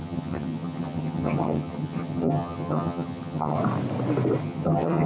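Lake water lapping and slapping against a bass boat's hull, with irregular knocks and splashes; the loudest slap comes about four and a half seconds in.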